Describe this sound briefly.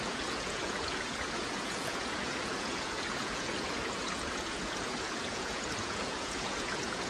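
River water flowing steadily, an even rushing.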